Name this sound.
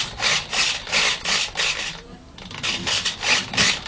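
servo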